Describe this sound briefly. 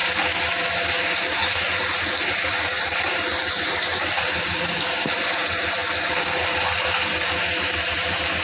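Potato snack pieces deep-frying in hot ghee in a steel frying pan, a steady sizzle, with a few light clicks of metal tongs as the pieces are turned over.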